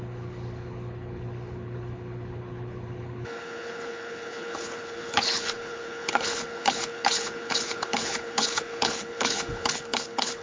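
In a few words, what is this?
hand plane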